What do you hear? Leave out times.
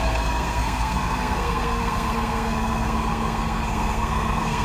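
Heavy dump truck's diesel engine running steadily while its hydraulic hoist lifts the tipper body to dump sand.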